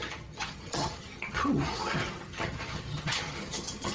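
A 20 g One80 Revenge steel-tip dart striking a Winmau bristle dartboard with one sharp thud about a second in. A few lighter clicks follow near the end as the darts are pulled from the board.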